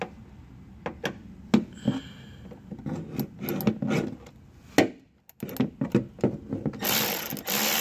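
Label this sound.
power drill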